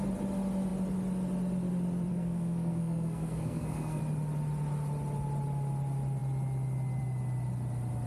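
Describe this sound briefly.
Kawasaki Ninja 400's parallel-twin engine running under way at a steady cruise.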